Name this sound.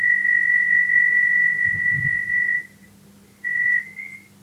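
tone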